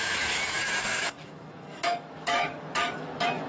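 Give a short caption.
Metalworking on small sheet-steel parts.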